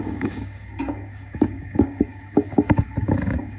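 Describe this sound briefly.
Budgie hen shifting and turning in a wooden nest box, her claws and body scratching and tapping on the box floor and rustling the nesting material.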